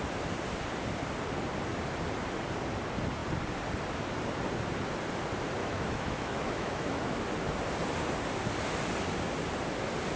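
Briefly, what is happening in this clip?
Heavy ocean surf breaking over rocks: a steady rush of foaming white water.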